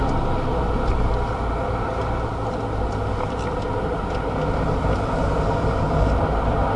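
Renault Mégane RS265's 2.0-litre turbo four-cylinder engine running under load, with tyre and road noise inside the cabin. The engine eases slightly through the corner, then builds again near the end as the car accelerates out.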